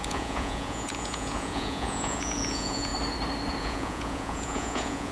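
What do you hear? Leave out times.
Class 375 Electrostar electric multiple unit running slowly over curved pointwork: a steady electric hum, with scattered sharp clicks of the wheels over the points and several brief high squeals.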